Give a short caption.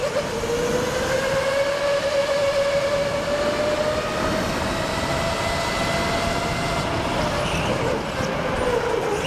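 Go-kart motor whining as the kart laps, the pitch rising and falling with speed through the corners and straights.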